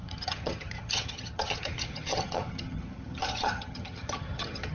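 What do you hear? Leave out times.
Scattered sharp metallic clinks and clicks as an ATV engine's aluminium valve cover is wiggled loose and lifted off, with its loose bolts and washers knocking about, over a faint low steady hum.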